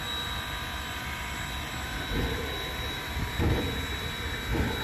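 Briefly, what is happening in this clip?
Standing 2-6-6-2 steam locomotive hissing steam.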